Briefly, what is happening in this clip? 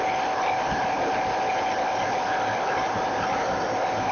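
Leaf blower running steadily, blowing onto a blower-motor wind generator: an even rush of air with a constant high whine.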